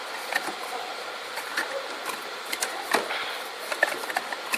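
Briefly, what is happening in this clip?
Scattered light knocks and clicks of hands working on a shower tray and its metal leg frame.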